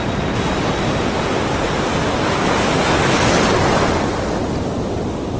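Sea surf washing on a shore, a steady hiss of water that swells about three seconds in as a wave comes in, then eases off.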